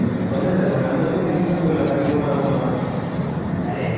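Marker pen writing on a board: a run of faint, short scratchy strokes as words are written out by hand.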